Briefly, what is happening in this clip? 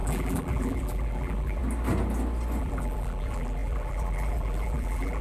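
Kitchen tap running into a stainless-steel sink as squid is rinsed under it by hand, the stream splashing over hands with small clicks and drips.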